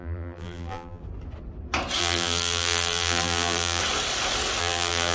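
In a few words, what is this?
power tool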